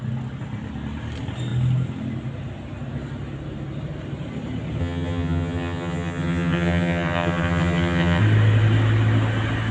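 Low engine rumble of a motor vehicle, growing steadily louder. Sharp clicks of pruning shears about one and a half seconds in.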